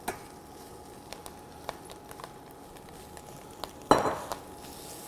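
Kale leaves frying faintly in hot sunflower oil in a stainless steel pan, with scattered light clicks from silicone-tipped tongs turning the leaves. About four seconds in comes one louder, short clatter of the tongs and leaves in the pan.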